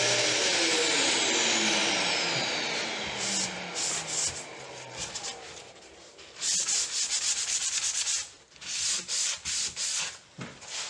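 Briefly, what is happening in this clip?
An electric orbital sander winding down after being switched off.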